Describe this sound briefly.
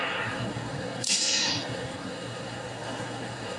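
Ski bindings and the ski knocking and clacking as they are handled on a wooden table.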